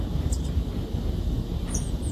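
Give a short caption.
Canário-do-sertão chick calling from its bamboo nest: many short, high chirps.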